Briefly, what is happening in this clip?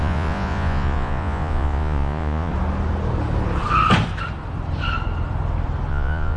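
Steady road and engine noise of a car driving on a highway, heard from the car's dashcam.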